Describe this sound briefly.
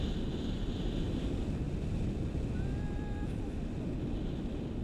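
Airflow buffeting the action camera's microphone in flight under a tandem paraglider: a loud, steady low rushing that swells and eases in gusts.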